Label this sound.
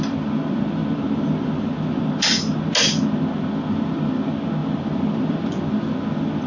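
alignment rig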